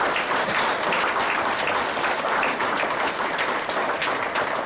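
Audience applauding: many hands clapping together in a steady, dense patter.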